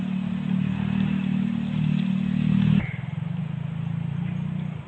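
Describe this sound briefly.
A steady low motor-like hum.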